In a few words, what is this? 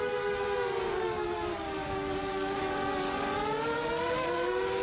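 drone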